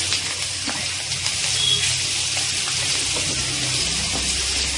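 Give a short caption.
Sliced onions and green chillies frying in hot oil in a steel kadai, a steady sizzling hiss with a few faint clicks.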